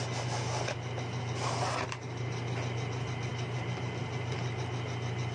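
Cardboard phone box being opened: a short rustle as the sleeve slides off, then a louder scraping slide about one and a half seconds in as the lid is pulled free, ending in a click, over a steady low hum.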